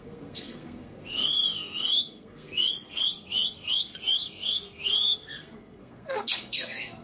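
Pet ring-necked parakeets whistling. About a second in comes a long whistle that dips and rises. It is followed by a quick run of about six short rising whistles, a couple of steep falling swoops, and another long dipping whistle near the end.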